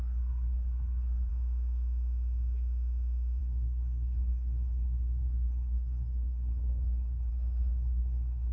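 Steady low rumble of wind on the microphone, with a fainter mid-low rumble that swells near the end as a commuter train approaches from far down the line.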